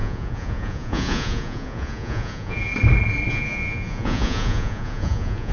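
Boxing sparring: shuffling footwork on the ring canvas and dull thuds of gloved punches, with a few short rushes of noise. About two and a half seconds in, a steady high squeak lasts about a second and a half.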